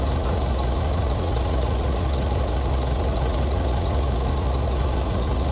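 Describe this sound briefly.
Diesel tractor engine idling steadily, a low even rumble with a light knock.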